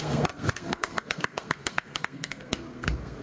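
Sparse applause from a small group of listeners: a few people clapping unevenly, with separate claps that thin out and fade near the end.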